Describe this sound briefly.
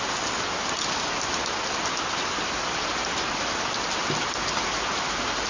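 A steady rain-like hiss, with a few short light clicks and crinkles scattered through it from cardboard and paper packaging being handled.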